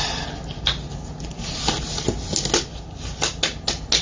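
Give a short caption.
Hand-handling noise from small objects on a table.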